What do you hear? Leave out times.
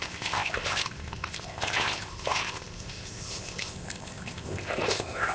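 Shallow muddy water splashing and trickling in irregular bursts as rubber boots wade and shift through it.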